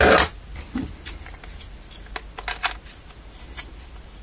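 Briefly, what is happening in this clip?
Scattered light plastic clicks and taps from a laser level and its mounting base being handled and taken apart.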